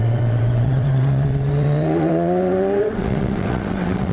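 Kawasaki Z1000's inline-four engine pulling under acceleration, its note rising steadily in pitch; about three seconds in the rise breaks off and the note levels out.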